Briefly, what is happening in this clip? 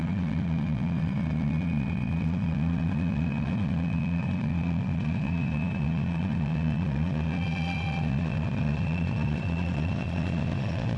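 2TE10M twin-section diesel locomotive running under load as it hauls a train of tank cars past, its 10D100 two-stroke opposed-piston diesels making a loud, steady drone.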